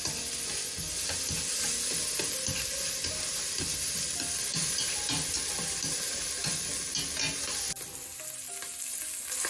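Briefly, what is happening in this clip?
Chopped ginger, lemongrass and chili sizzling as they fry in butter in a stainless steel pot, with wooden chopsticks ticking against the pot as they stir.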